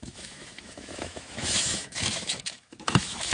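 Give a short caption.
A cardboard shipping box being opened by hand: cardboard flaps scrape and rustle, plastic wrap crinkles, and a box cutter slices through packing tape, with scattered small knocks and clicks.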